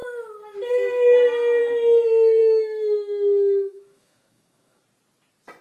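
A long howl that falls slowly in pitch, with a brief break under a second in, and stops about four seconds in.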